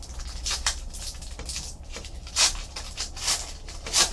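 Foil trading-card pack wrapper crinkling and tearing as it is pulled open by hand, in a run of short crackles with two louder rips near the middle and near the end.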